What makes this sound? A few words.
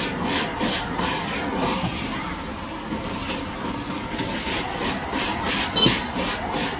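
wok ladle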